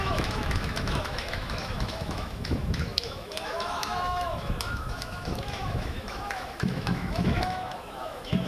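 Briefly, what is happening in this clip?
Men's voices shouting and calling out in a goal celebration, with bursts of low thudding rumble.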